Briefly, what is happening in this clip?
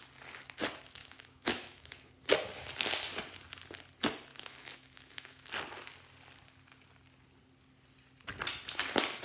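Hands kneading, pressing and stretching a thick, bead-studded yellow slime, giving an irregular run of sticky crackles and pops as air pockets in the slime burst.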